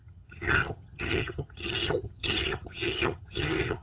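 A person's voice making nonsense creature noises for a sock puppet: a quick series of breathy, raspy bursts, about two a second.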